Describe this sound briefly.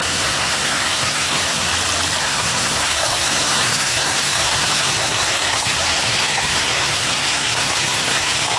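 Small waterfall splashing and trickling over rocks, a steady rush of running water.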